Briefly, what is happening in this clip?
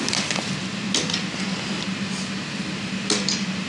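Fingertip taps on Cozmo's plastic light cubes.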